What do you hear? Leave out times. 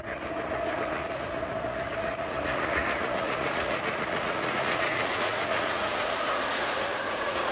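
Union Pacific freight cars rolling past close by: a steady loud rush of steel wheels on rail, with scattered clicks as the wheels cross rail joints.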